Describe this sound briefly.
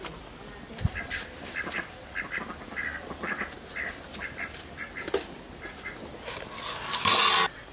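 Domestic fowl calling in a string of short, repeated calls.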